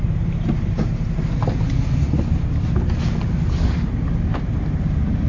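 A houseboat's motor running with a steady low hum. A few light knocks and a brief rustle about three seconds in.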